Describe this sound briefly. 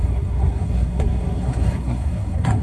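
Old Chevrolet pickup truck's engine idling, heard from inside the cab.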